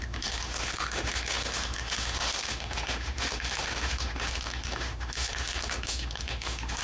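Small plastic bag crinkling and rustling in irregular crackles as hands work at pulling an item out of it.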